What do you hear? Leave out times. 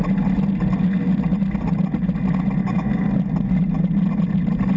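Mitsubishi Lancer Evolution X rally car's turbocharged four-cylinder engine driven hard, heard from inside the stripped cabin, with a loud steady drone and the engine pitch rising and falling as it revs through the gears on a gravel stage.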